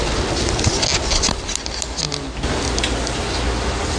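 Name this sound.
dog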